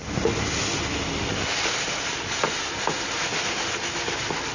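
Silkworm pupae dry-roasting in a stainless steel pan: a steady hiss and sizzle, with a few sharp pops.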